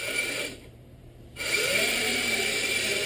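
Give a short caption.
Electric motor and gearbox of a 1/14-scale RC Scania 6x4 truck chassis, whining in short bursts as the throttle is blipped on and off, the pitch rising and falling with each burst.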